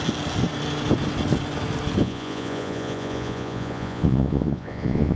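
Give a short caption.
Road traffic on a city street: car engines and tyres running past.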